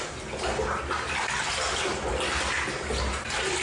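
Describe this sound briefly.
Water splashing and sloshing in irregular bursts as clothes are washed by hand, squeezed in a plastic basin of water and worked at a sink tap.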